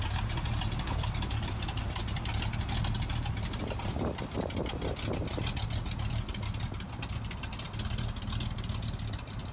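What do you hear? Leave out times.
Lifted Ford pickup's 460 V8 running low and steady at slow speed, growing fainter as the truck pulls away across gravel.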